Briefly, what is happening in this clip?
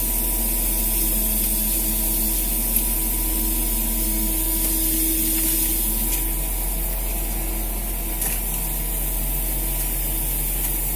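Fishing boat machinery, the engine and the line hauler, running with a steady drone.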